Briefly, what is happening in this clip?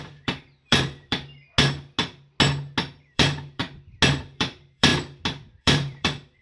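Hand hammer striking an iron terminal sleeve held in a bench vise, crimping it onto a steel handbrake cable.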